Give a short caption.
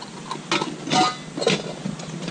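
Metal camp cookware clinking and knocking as it is unpacked and handled, in irregular clinks and clicks.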